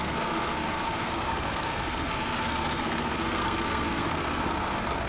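Fixed-stroke reciprocating hammer, an old riveter converted to a power hammer, running steadily while its dies pound a bead into a sheet-steel floor pan. It makes a loud, even mechanical din that drops away sharply about five seconds in.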